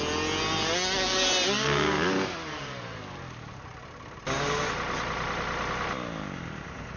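Small 65cc two-stroke dirt bike revving hard up a jump ramp, its pitch rising for about two seconds, then dropping away as the bike leaves the lip and flies. About four and a half seconds in, a second run starts suddenly: the engine runs high again, then falls off near the end.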